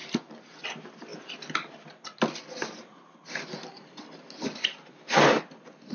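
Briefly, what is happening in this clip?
Cardboard packaging being handled: a box opened and its inner cardboard insert lifted out, making an irregular run of rustles, scrapes and light knocks.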